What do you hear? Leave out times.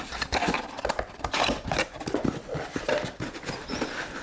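Unpacking handling noise: small cardboard accessory boxes and a power adapter lifted out of dense foam packing and set down, giving scattered soft taps, scrapes and rustles.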